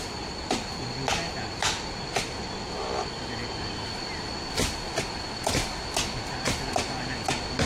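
Sharp strikes, about two a second, from a man hacking or knocking at the trunk of a sugar palm as he climbs it, with a pause of about two seconds midway. A steady high insect drone runs underneath.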